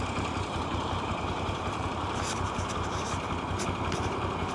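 Motorcycle engine running steadily at low revs, with road noise.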